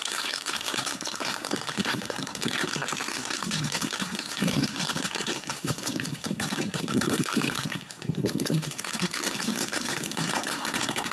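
Paintball markers firing rapid strings of pops, several guns at once making a dense rattle of shots. There is a short lull about seven and a half seconds in, then steady rapid fire again.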